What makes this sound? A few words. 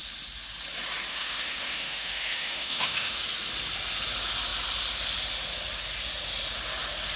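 hose spray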